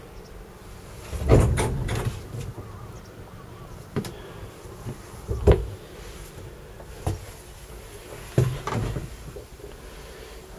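Irregular knocks and thumps of handling and moving about inside a small boat cabin, about seven of them with the loudest near one and a half seconds in, over a faint steady high hiss.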